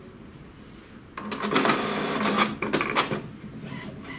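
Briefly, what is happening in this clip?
HP Smart Tank 513 inkjet all-in-one starting a copy job.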